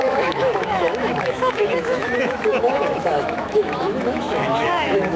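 Crowd of spectators chattering, many voices talking over one another at once.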